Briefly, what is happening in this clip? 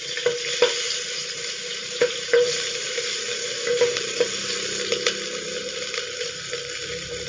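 Oil sizzling in a nonstick wok as pieces of sun-dried tilapia are fried and turned with a spatula, with scrapes and knocks of the spatula; the sizzle dies down.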